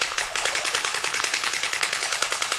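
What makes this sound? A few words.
paintball marker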